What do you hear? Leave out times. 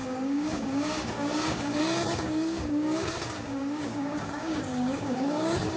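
A car engine revving hard over and over.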